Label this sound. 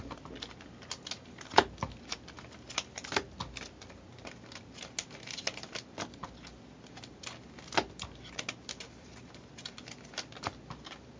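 phone typing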